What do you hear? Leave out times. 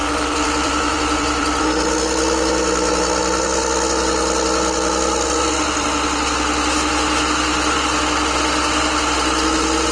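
Steady idling engine sound of radio-controlled model construction machines.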